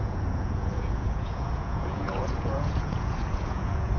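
Steady low rumble of wind on the microphone, with a faint high tick about twice a second and a faint voice briefly partway through.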